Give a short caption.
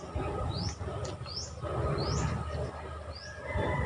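Close-up chewing and mouth sounds of someone eating stewed milkfish by hand, with a few sharp smacks.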